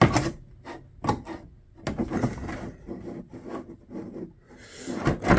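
A plexiglass sheet being handled and set down into the wooden recess of a shadow-box lid: a few knocks and scrapes of plastic against wood, the loudest cluster near the end.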